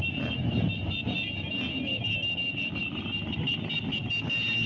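Several small motorcycle engines running as the bikes ride past at low parade speed, over a steady high-pitched whine.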